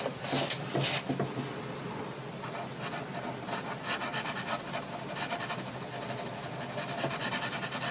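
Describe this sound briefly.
Graphite pencil scratching faintly across drawing paper in steady shading strokes as a background is darkened.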